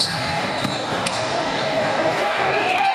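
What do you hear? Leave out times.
Live game sound in a gym: a basketball bouncing on the court and players' voices echoing in the hall.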